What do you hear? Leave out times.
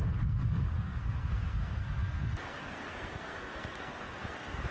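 Wind and road noise from a moving vehicle.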